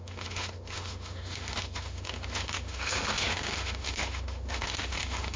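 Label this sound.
plastic bag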